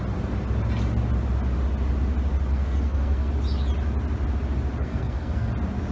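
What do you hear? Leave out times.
Steady low motor hum, like traffic or an engine running nearby, with a bird chirping a few times over it.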